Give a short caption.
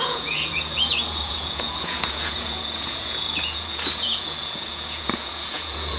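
Outdoor rural ambience: a steady high-pitched insect drone with many short bird chirps scattered throughout, over a low rumble.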